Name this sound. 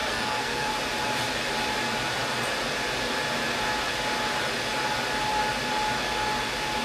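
MIG welder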